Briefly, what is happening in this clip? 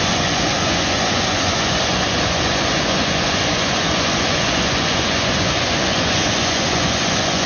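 Waterfall of several cascades pouring into a rock pool: a steady, unbroken rush of falling water.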